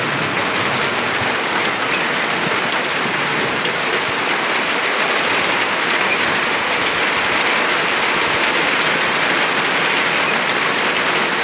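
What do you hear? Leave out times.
Heavy rain falling steadily on a roof, with scattered drop ticks.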